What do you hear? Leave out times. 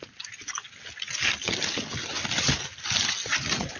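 Leaves and branches of dense berry bushes rustling and brushing against the phone as someone pushes through the brush.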